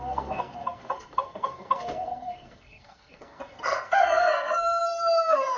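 Aseel chickens clucking in short repeated calls, then a rooster crows once, a steady call about two seconds long, starting about four seconds in.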